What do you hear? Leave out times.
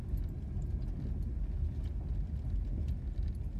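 A car driving slowly on a gravel road, heard from inside the cabin: a steady low rumble of tyres and engine, with scattered ticks of loose stones under the tyres.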